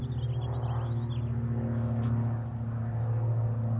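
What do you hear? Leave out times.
Light propeller aircraft flying low overhead, its engine and propeller drone a steady low hum that grows louder as it comes closer.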